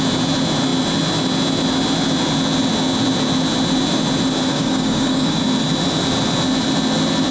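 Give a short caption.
MultiCam 5000 Series CNC router running, with its spindle and dust extraction going as the head travels over the table. It makes a steady high whine over a constant low hum.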